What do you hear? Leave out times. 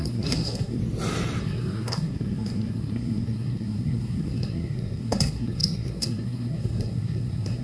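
Irregular small metallic clicks and scrapes of a dimple pick working the serrated pin stack of a Mul-T-Lock Interactive+ dimple lock held under tension.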